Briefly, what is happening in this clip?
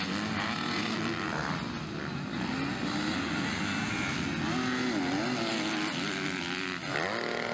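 Several 250cc MX2 motocross bikes racing, their engines revving up and down as riders accelerate, shift and back off through corners and jumps.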